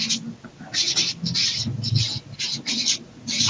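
Felt-tip marker writing on a paper flip-chart pad: a faint run of short, irregular scratchy strokes.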